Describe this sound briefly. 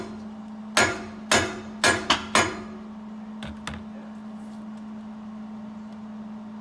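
About seven sharp hammer blows on steel.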